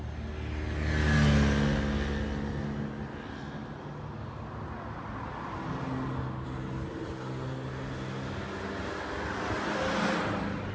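Road traffic: cars passing close by on the street, one swelling and fading about a second in and another near the end, with steady traffic noise between.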